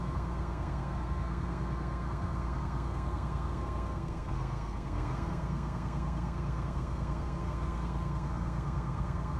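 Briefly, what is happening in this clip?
Excavator's diesel engine running steadily at a constant speed.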